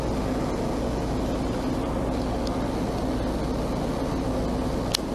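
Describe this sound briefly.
Steady low mechanical hum of the motorhome's running machinery, heard from inside the coach.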